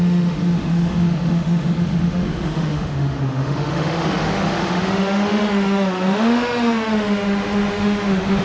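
Quadcopter drone's motors and propellers humming in flight. The pitch sags about three seconds in, then climbs back and wavers around six and a half seconds in.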